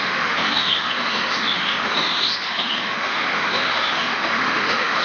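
A flock of caged Java sparrows chirping, short calls coming in clusters every second or so over a steady hiss.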